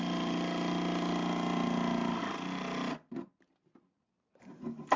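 Small cordless jigsaw running steadily as it cuts a rectangular opening in a plastic box lid, a blade speed the makers found hot enough to melt the plastic back together behind the cut; it stops about three seconds in. About five seconds in come a few sharp knocks and clatters, louder than the saw, as the plastic box is handled.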